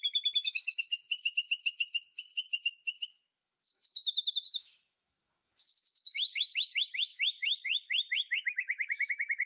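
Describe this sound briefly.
White-rumped shama singing 'kretekan': long runs of very fast, rattling repeated notes, several of them sliding down in pitch, broken by short pauses.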